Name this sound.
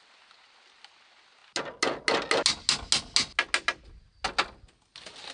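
knocking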